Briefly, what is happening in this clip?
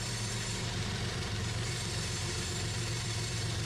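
Diesel locomotive engine running steadily with a deep, even hum.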